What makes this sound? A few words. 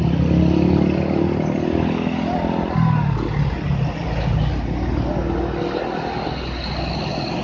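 truck traffic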